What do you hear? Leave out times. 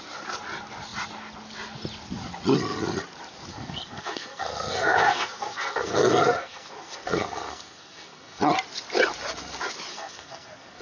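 Great Danes play-fighting, a puppy wrestling with older dogs.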